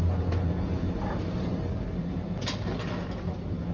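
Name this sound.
bakery equipment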